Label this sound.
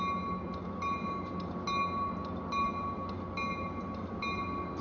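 train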